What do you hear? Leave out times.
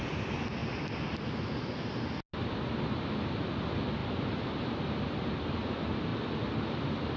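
Waterfall on a rocky river, white water pouring over and between the rocks in a steady rush.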